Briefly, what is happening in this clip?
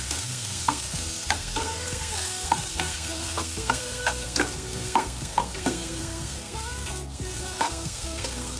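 Red curry paste and chopped frog pieces stir-frying in hot oil in a nonstick pan: steady sizzling, with frequent scrapes and taps of a plastic spatula against the pan.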